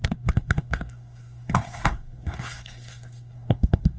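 Asus ROG Flow X13 laptop trackpads being clicked rapidly with a fingertip, about six sharp clicks a second, in two runs with a short stretch of rustling between them.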